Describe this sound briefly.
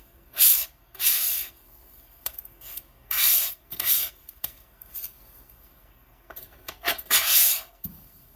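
Steel palette knife scraping and spreading thick oil paint across the mulling plate: about ten short, sharp scrapes in quick pairs and groups.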